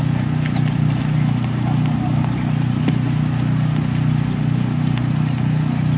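A steady low hum, with faint hoofbeats of a horse moving over the sand arena footing.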